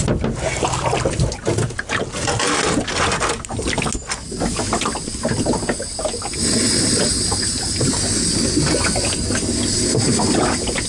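Hands rinsing in the sea over the side and gear knocking on a wooden boat. From about six and a half seconds in, a steady high hiss of gas as a canister is connected by a hose to a small portable camping stove burner.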